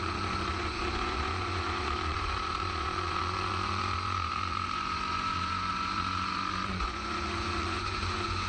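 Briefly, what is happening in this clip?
Onboard sound of a Formula Vee racing car's air-cooled Volkswagen flat-four engine under racing load. Its pitch climbs and drops through gear changes and corners.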